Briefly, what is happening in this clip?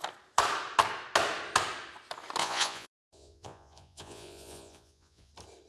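Swisstrax interlocking plastic garage floor tiles being dropped into place and snapped together, making an irregular run of many sharp snaps, clicks and knocks.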